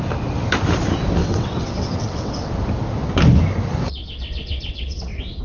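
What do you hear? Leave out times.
The driver's door of a 1974 Peugeot 304 Coupé S clicks open.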